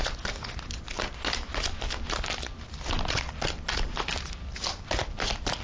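A deck of tarot cards being shuffled by hand: a quick, uneven run of light snaps and rustles as the cards slip against each other, several a second.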